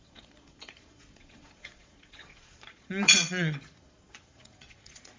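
A fork or spoon tapping and clinking lightly against a plate while someone eats, with one short voiced exclamation about halfway through, the loudest sound here.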